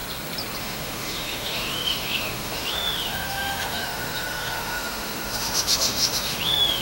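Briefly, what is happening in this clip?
Small birds chirping faintly: many short, arched chirps, some in quick runs, scattered throughout over a steady outdoor hiss, from a flock of small seed-eating birds feeding on the ground.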